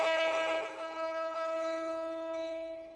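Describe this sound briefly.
MBTA commuter train led by an F40PH diesel locomotive, sounding its multi-note air horn: one long blast.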